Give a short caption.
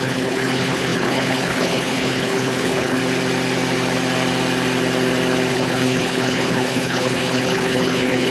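Quicksilver ultralight aircraft's engine and propeller running steadily in level flight, a constant drone that holds the same pitch throughout.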